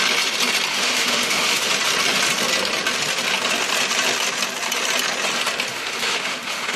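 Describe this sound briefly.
Heavy downpour in a thunderstorm.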